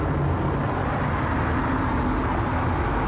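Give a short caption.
Vintage tram running along a city street, heard on board.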